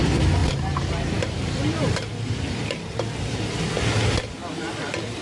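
Oil sizzling in a wok, with a metal wok spatula clinking and scraping against the pan about once a second.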